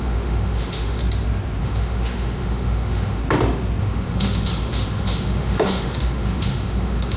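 Scattered single clicks of a computer mouse, with two louder, fuller clicks about three and a half and five and a half seconds in, over a low steady hum.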